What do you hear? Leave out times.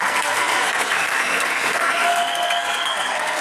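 Large concert audience applauding in a dense, steady patter of clapping.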